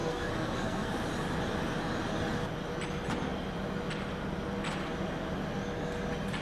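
Gas torch flame burning with a steady rushing hiss as it heats a sand casting mold, over a constant hum of foundry machinery. A few light ticks come in the second half.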